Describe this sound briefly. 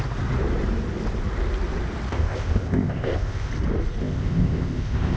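Steady wind rumble on the microphone mixed with the rush of breaking surf and whitewater around a surfboard as it rides a wave.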